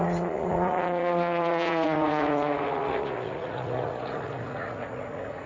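Aerobatic propeller biplane's engine and propeller passing by. The pitch drops steadily over a couple of seconds and the sound then fades away.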